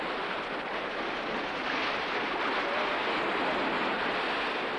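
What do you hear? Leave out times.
Surf breaking on a beach with wind buffeting the microphone: a steady rushing noise.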